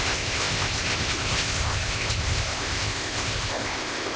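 Heavy rain mixed with hail, a dense steady hiss with small ticks of hailstones striking. A low rumble under it cuts off suddenly about three and a half seconds in.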